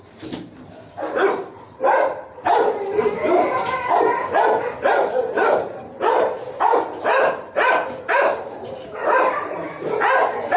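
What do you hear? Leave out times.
Dogs barking repeatedly in a shelter kennel.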